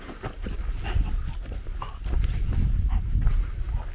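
Giant schnauzer moving close by on a dirt trail: quick footfalls and scuffs over a low rumble, growing louder.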